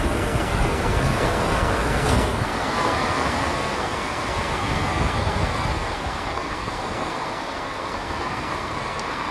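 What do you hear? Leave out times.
Sea surf washing on the shore, with wind buffeting the microphone.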